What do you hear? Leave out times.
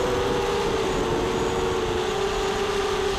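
Brushless motors and propellers of a 250-size FPV racing quadcopter whining steadily as it flies, heard from the onboard camera; the pitch wavers up and down with throttle.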